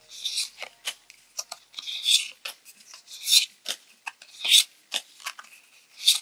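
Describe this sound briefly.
Pokémon 151 booster pack and cards being handled.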